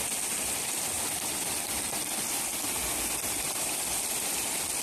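Floodwater flowing, a steady, even noise of running water.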